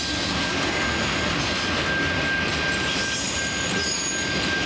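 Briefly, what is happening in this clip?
Freight train of empty centerbeam flatcars rolling steadily past a level crossing, wheels rumbling and rattling on the rails.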